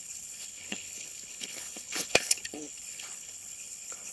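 Night insects, crickets among them, chirring steadily in a high, even drone. About halfway through, two sharp clicks come a fraction of a second apart.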